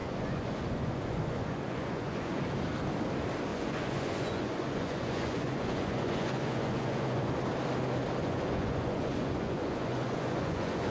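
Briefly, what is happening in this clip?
Waves and surf with wind buffeting the microphone.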